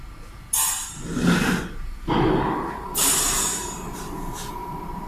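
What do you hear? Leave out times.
Rotary cup filling and sealing machine cycling.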